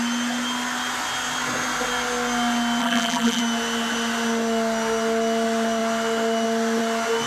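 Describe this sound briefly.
Electric orbital palm sander running continuously on a wooden box panel, a steady motor hum that dips slightly in pitch and recovers a few times.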